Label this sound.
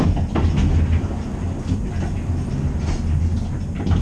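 train door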